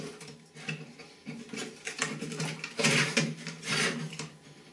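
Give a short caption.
Plastic parts of a Geberit concealed cistern's flush valve assembly being unclipped and worked loose inside the tank.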